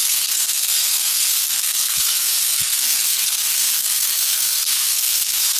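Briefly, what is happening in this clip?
A small shallow brook running over stones: a steady, bright trickling and babbling of water that grows slowly a little louder.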